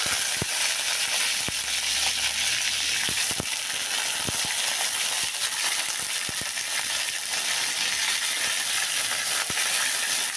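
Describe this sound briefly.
Whole small eggplants dropped into hot oil in a kadhai, sizzling loudly.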